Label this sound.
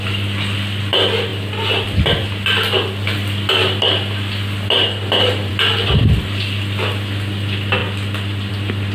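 wok stir-frying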